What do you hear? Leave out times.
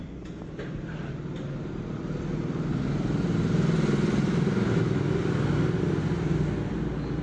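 Toyota Avanza engine running through a newly fitted aftermarket exhaust: a bass-type JS Racing muffler and a Scott resonator, with the centre silencer replaced by a straight pipe, giving a deep, bassy note.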